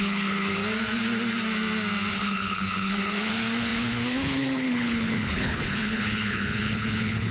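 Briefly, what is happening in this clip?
Electric motors and propellers of an FPV multirotor drone, heard through its own onboard camera: a steady buzzing whine that wavers up and down in pitch as the throttle changes.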